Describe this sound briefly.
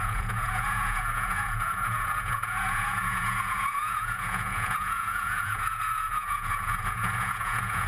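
Competition car's engine heard from inside the cabin, driven hard on a gravel course: its pitch climbs and drops repeatedly as the driver accelerates, lifts and changes gear, over a constant rumble of tyres on loose gravel.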